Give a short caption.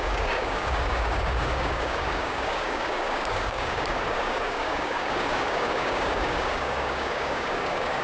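Steady rushing of a stream flowing over rocks.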